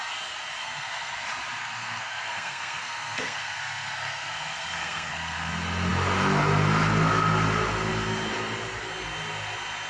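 Handheld electric heat gun blowing a steady hiss of hot air onto freshly printed ink, flash-drying one of three coats of screen-printing ink. A low drone swells and fades in the middle.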